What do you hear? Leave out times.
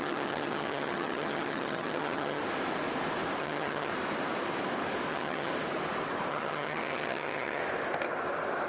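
Rubber-tyred MR-73 metro car heard from inside, running out of a station into the tunnel: a loud, steady running noise.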